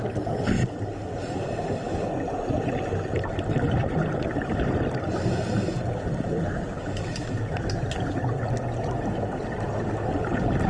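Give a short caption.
Underwater ambience through a diving camera's housing.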